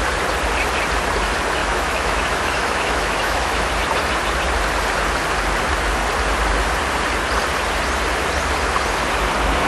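Steady outdoor field ambience: an even hiss with a constant low rumble underneath and faint short chirps now and then.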